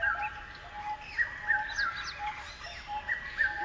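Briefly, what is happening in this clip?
Birds calling.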